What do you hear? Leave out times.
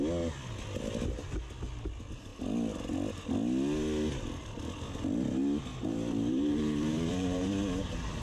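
Enduro motorcycle engine heard from on board.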